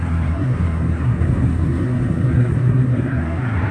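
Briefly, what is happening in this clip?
Low, steady engine rumble from a line of sports cars, Corvettes among them, idling and creeping forward at walking pace.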